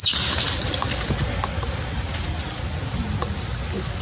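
Steady high-pitched drone of insects in the forest. About a quarter second in there is a brief, loud, sharp sound, followed later by a few faint ticks.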